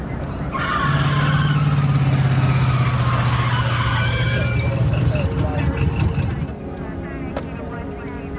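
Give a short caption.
Car engines running hard.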